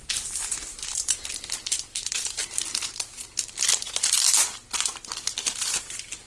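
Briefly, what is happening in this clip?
Rustling and crinkling as a stack of baseball cards is handled.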